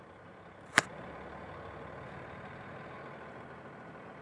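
Diesel engine of an early Odakyu Bus 6000-series city bus running steadily, heard from inside the cabin, with one sharp click about a second in.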